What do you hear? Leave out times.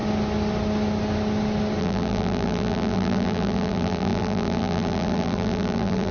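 Ship's emergency diesel generator running steadily off load after a simulated blackout, before it is switched onto the emergency switchboard: a constant machinery drone with an even pitched hum.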